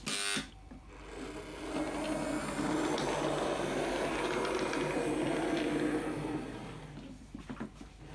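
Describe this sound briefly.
Model railway point motors firing on 16 volt AC.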